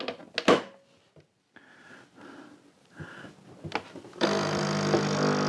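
A few clicks as the Nescafé Dolce Gusto capsule machine is handled, then about four seconds in its pump starts with a loud, steady buzz, brewing a hot chocolate pod.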